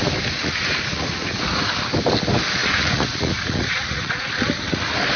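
Wind buffeting the microphone while skiing downhill, a gusty low rumble, over the hiss of skis sliding and scraping on packed snow.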